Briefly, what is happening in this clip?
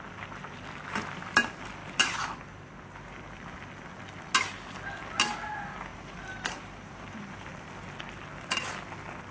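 Pork and vegetables for pinakbet sizzling in a metal pan while a metal spatula stirs them.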